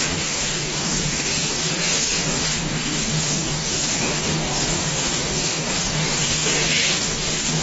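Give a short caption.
Cloth duster wiping chalk off a blackboard: faint, repeated rubbing strokes, each sweep a soft hiss.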